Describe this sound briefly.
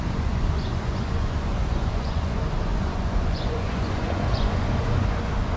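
Downtown street ambience: a steady low rumble of traffic and wind on the microphone.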